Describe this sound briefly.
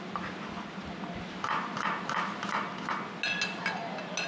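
Metal spoon clinking and scraping against a ceramic plate and bowl while chopped green onion is swept into a bowl of minced meat.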